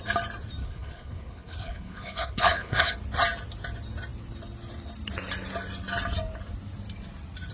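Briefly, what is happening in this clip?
Handling noise from a freshly dug-up ashtray turned over in the hand.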